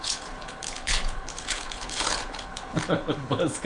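Foil wrapper of a trading-card pack being torn open and crinkled, in irregular crackling strokes with the sharpest rip about a second in. A man's voice comes in near the end.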